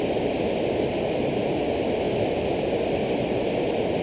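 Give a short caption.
Whitewater river rapids rushing steadily: a constant, even noise of churning water.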